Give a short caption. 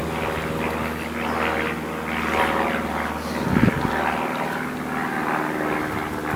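A steady, even engine drone.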